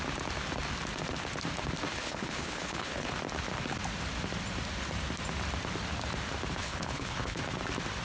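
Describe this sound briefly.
Steady rain falling, an even hiss with many small, sharp drop taps close by.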